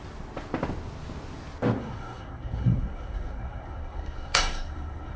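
A few soft knocks and rustles of movement by a bed, then a single sharp click near the end as a bedside table lamp is switched off, over a steady low room hum.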